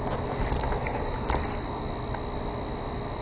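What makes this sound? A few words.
background noise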